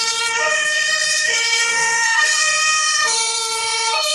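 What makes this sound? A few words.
fire engine siren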